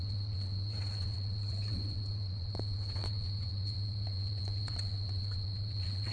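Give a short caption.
A few light taps and clicks as a kitten's paws and claws knock against a metal cooking pot, over a steady high-pitched whine and a low hum.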